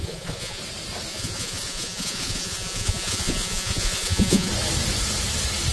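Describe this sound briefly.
Chicken thigh pieces frying in olive oil in a pot, a steady sizzle that slowly grows a little louder.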